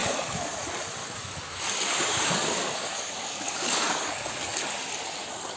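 Small waves lapping and washing over wet sand at the water's edge, swelling and ebbing about every two seconds.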